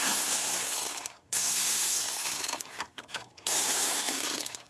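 Power tool spinning bolts out through a socket on a long extension, running in three spurts of about a second each with short stops between, as the steering column bracket bolts are backed out.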